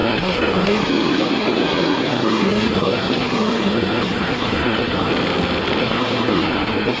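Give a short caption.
Small electric RC plane's motor and propeller droning in flight.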